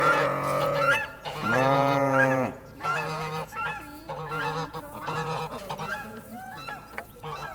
Via 1° Maggio, Bernate VA, Italia - Animali in cascina